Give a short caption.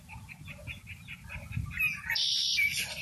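Animal calls.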